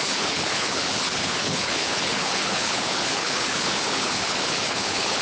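A steady, even hiss with nothing else distinct in it.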